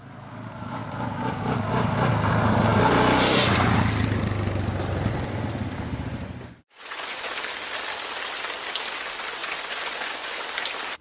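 An engine running with a rushing noise, swelling to its loudest about two and a half to three and a half seconds in and then fading. After a sudden cut about six and a half seconds in, rain falls steadily on a puddle.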